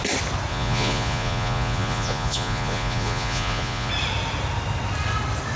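Outdoor ambience with a steady low rumble: a sharp knock about a third of a second in, a lighter click a couple of seconds later, and faint high chirping in the background.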